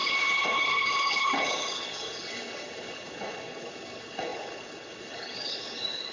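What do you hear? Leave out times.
Seoul Subway Line 9 electric train rolling slowly along the platform.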